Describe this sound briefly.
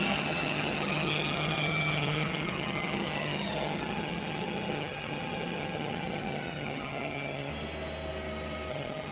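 2007 MAN Lion's Classic city bus under way, heard inside the cabin through an open floor hatch: the whine of its Voith DIWA 864.3 automatic gearbox rises and drops with the gear changes, over the running of its MAN E2876 CNG engine.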